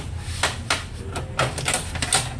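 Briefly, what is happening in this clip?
Irregular plastic clicks and knocks as the HP LaserJet M26a laser printer's plastic housing and internal parts are handled and pried with a screwdriver.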